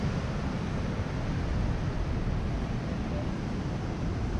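Steady rush of whitewater from a waterfall cascading over rock ledges, with wind buffeting the microphone.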